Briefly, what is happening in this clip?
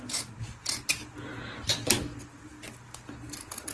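Scissors snipping through pink felt, trimming a piece down to size: a series of short, crisp snips at irregular intervals.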